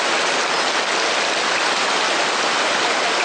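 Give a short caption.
Stream water rushing steadily, an even, unbroken wash of flowing water.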